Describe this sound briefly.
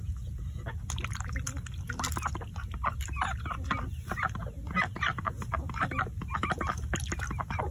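Domestic ducks dabbling their bills in a pan of water.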